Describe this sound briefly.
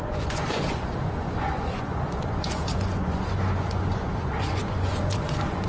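Banded bundles of paper banknotes set down into a cardboard box.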